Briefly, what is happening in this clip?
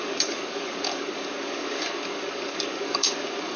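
Light clicks and taps of a Crosman 2240 air pistol's metal and plastic parts being handled as the handle and tube are lined up for a screw: about half a dozen short sharp clicks.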